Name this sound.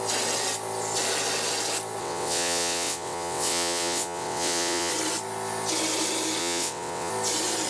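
texture sprayer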